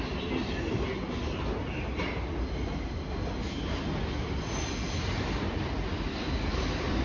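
Bombardier R62A subway train running: a steady rumble of steel wheels on rail, with faint high wheel squeals coming and going, mostly in the second half.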